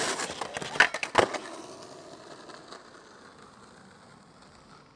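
Skateboard on asphalt: loud rolling and scraping at the start, two sharp board clacks about a second in, then the wheels rolling on and fading away.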